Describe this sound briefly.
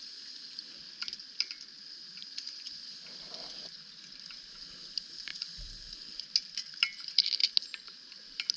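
Underwater ambience during a scuba dive.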